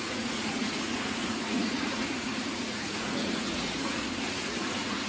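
Small fountain jets spouting steadily and splashing into a tiled pool, a continuous even rush of water.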